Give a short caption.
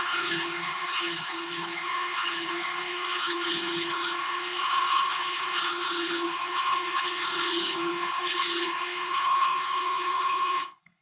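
A small handheld power tool running steadily at high speed as it cuts into the seized brass bonnet nut of a shower valve, with a grinding hiss over its whine.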